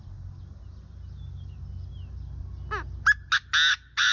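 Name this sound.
francolin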